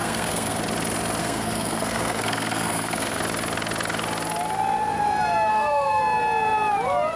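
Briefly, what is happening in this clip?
Disaster-management helicopter hovering overhead: a steady rotor and turbine noise with a high, constant turbine whine.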